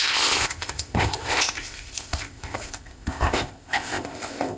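Foil-wrapped trading card packs rustling and crinkling as they are lifted out of a cardboard hobby box and stacked, in a series of short irregular crinkles and light taps.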